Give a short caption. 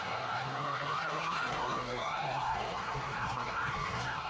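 Several sirens yelping at once, their pitch sweeping up and down in quick overlapping arcs over a low steady hum.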